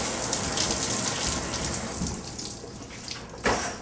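Water spraying from a showerhead in a tiled shower, a steady hiss that gradually fades away. A short, sharp noise comes near the end.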